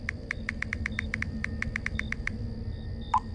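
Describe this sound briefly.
Smartphone keyboard clicks as a text message is typed.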